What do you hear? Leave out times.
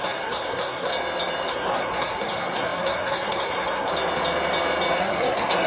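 Southern Pacific freight train's lead diesel locomotives passing slowly down a steep grade, a steady whine of several tones over the train's running noise.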